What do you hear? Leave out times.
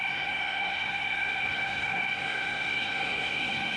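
A steady high-pitched whine holding one unchanging pitch, with faint voices beneath it.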